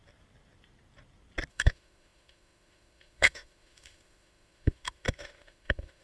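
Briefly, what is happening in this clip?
Sharp clicks and crunching knocks of gravel and shells against an underwater camera housing as it shifts over the seabed, over a faint steady hiss.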